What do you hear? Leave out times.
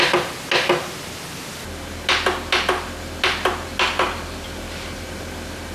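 Plastic buttons on a portable CD/cassette radio being pressed, a dozen or so sharp clicks, mostly in quick press-and-release pairs.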